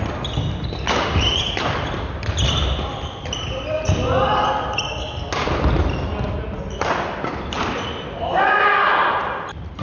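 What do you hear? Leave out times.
Badminton doubles rallies: repeated sharp racket hits on the shuttlecock and players' feet thudding on the wooden gym floor. Players' voices call out between and during the rallies, in a large hall.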